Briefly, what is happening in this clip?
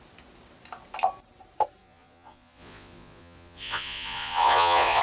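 Handheld battery milk frother whisking fresh cream in a glass.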